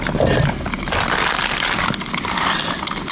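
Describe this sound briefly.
Crinkling and clicking handling noises.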